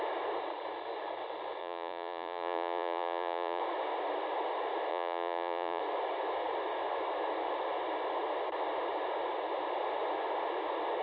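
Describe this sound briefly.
Steady FM receiver static from a radio tuned to the SO-50 amateur satellite's downlink, with no station coming through.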